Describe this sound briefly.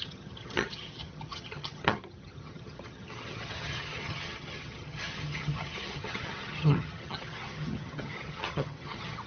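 Close-miked chewing of cheese pizza: wet smacking, lip and tongue clicks and swallowing.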